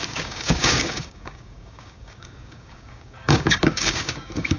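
Wrapping paper rustling and crinkling for about a second as it is pulled from a cardboard shoebox, then, about three and a half seconds in, a sharp knock followed by a few softer knocks and rustles as the sneakers are handled over the box.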